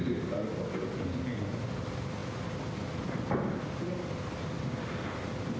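Room noise of a hall: indistinct, distant voices over a steady noisy background with a thin hum, and one short knock about three seconds in.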